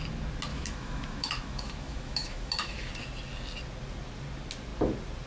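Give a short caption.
Metal spoon clinking and scraping against a small bowl and spreading soft batter, in scattered short clicks and scrapes.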